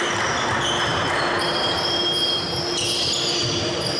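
Basketball game in a sports hall: players' shoes squeaking briefly again and again on the wooden court, with a ball bouncing and the hall echoing.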